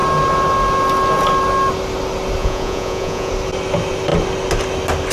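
The JG Aurora 3D printer's extruder stepper motor whines at one steady pitch as it drives the filament back out of the printer, and stops about two seconds in. Near the end there are a few sharp clicks and a rattle as the freed filament is handled.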